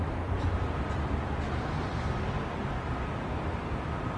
An average hour on a typical day in the Seattle business district. I walked all over downtown listening for interesting acoustic environments. This one offered a tiny patch of greenery (with birds) surrounded by a small courtyard (with pedestrians) and a large angled glass bank building behind, which broke up the reflections from the ever-present traffic.
Major elements:
* Cars, trucks and busses
* Pedestrians
* Police and ambulance sirens
* Birds (seagulls and finches)
* Commercial and private aircraft
Washington, United States of America